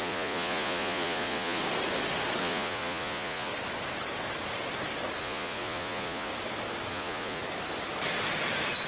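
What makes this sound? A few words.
waterfall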